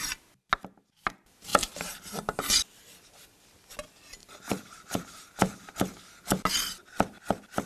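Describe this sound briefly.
A chef's knife cutting on a wooden cutting board.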